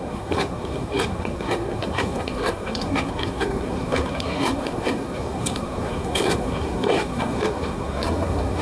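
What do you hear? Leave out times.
A person eating close to the microphone: biting and crunching raw cucumber dipped in sambal.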